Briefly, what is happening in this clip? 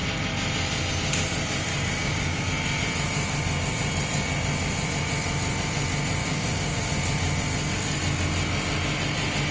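A steady mechanical hum, like a room fan or air-conditioning unit.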